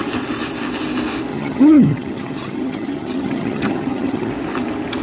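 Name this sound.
eating noodles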